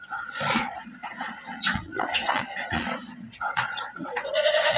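Close-up eating sounds from people eating rice and chicken curry with their hands: mouths chewing and smacking, with scattered wet clicks and a longer, louder sound near the end.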